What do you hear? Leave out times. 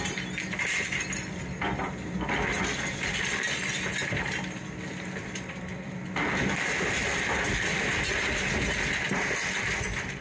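Excavator pulling down a brick wall: bricks and debris crashing and clattering, with glass clinking and breaking, over the machine's running engine.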